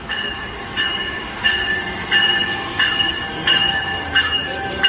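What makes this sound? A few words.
train bell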